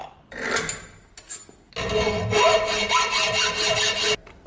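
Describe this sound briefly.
Angle grinder cutting through a steel bar, a continuous whine and hiss.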